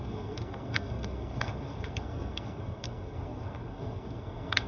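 Light, irregular clicks and taps of a metal spatula against a smartphone's frame and battery as it pries at a battery glued down with double-sided adhesive.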